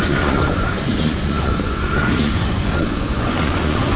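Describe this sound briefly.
Motorcycle riding at speed: steady engine and road noise with wind buffeting the microphone, and a thin wavering whine that comes and goes over it.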